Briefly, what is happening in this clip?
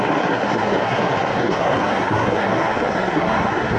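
Small waterfall: shallow water cascading and splashing down sloping bedrock in a steady rush.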